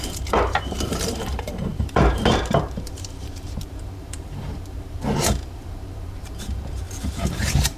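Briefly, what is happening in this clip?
Ceramic mugs clinking and knocking against each other and the cupboard shelf as one mug is taken out.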